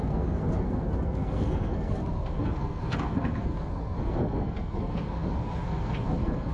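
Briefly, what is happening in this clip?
Fishing boat's engine running steadily, a continuous low rumble with a steady hum, with occasional short knocks.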